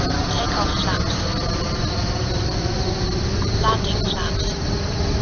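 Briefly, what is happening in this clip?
Steady, faint, high-pitched chorus of insects in the field, holding one even pitch.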